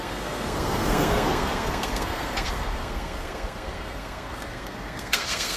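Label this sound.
car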